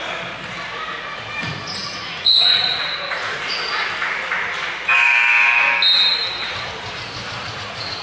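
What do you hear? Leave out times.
Basketball game in a gym: the ball bouncing, sneakers squeaking on the hardwood court, and players and spectators calling out in the echoing hall.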